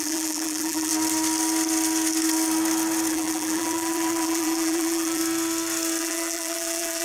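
Small electric motor of a coffee appliance running steadily: an even hum with a strong high hiss over it.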